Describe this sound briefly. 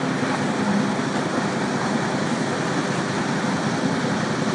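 Small car ferry's engine running in a steady drone as the ferry pulls away from the landing and heads out, its propeller churning the water.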